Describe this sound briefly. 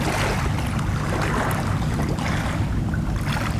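Small lake waves lapping at the shore.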